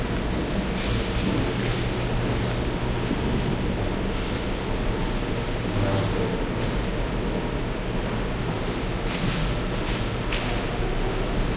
Museum Ambience
Recorded to iPhone using Sennheiser Ambeo Smart Headset (binaural mic).
Recorded at the Museum of Modern Art (MOMA) in NYC on April 21, 2021. Quiet ambience of interior art gallery on a day with light attendance. Some small background chatter throughout.
atmosphere, general-noise, background-sound, soundscape, museum, interior, ambiance, field-recording, ambience, background, ambient